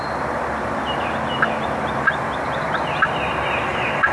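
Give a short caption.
Wild turkeys calling.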